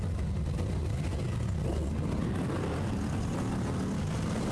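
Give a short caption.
BriSCA Formula 1 stock car's V8 engine heard onboard, revving up and down as the car laps a short track.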